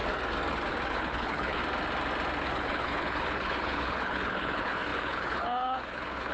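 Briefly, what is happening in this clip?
Farm tractor's diesel engine running steadily as the tractor drives up close.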